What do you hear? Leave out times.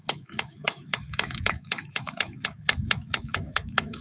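A hand-held rock being struck with a hard object.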